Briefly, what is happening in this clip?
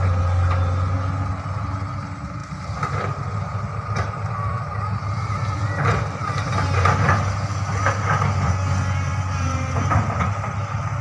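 Hydraulic excavator's diesel engine working under load.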